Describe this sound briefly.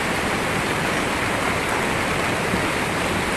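Steady rushing of a muddy river in flood, with rain falling.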